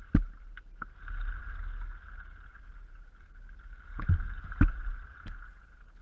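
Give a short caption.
Stand-up paddleboard being paddled.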